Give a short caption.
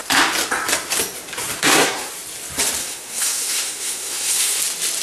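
Cardboard shipping box being opened by hand, its flaps scraping and folding back in a few loud rustles.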